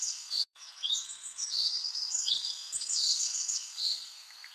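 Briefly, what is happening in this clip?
Songbirds singing.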